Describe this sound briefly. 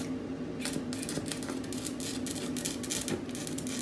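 Stick (arc) welding: the arc crackling and sizzling steadily, dotted with frequent sharp pops, over a low steady hum.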